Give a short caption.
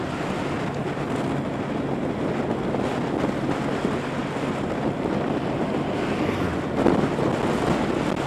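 Motorbike riding at a steady speed: wind buffeting the microphone over a steady engine hum.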